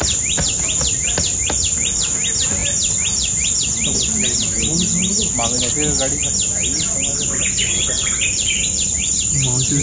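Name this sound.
insects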